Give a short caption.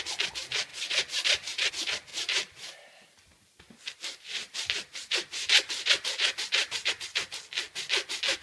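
A long blade sawing back and forth through a baseball, cutting into its tightly wound yarn.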